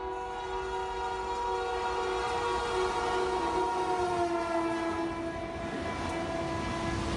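Indian Railways diesel or electric locomotive horn held in one long continuous blast of several tones at once as a container freight train approaches and passes. Its pitch drops slightly about four and a half seconds in as the locomotive goes by, and the rumble of the passing container wagons swells near the end.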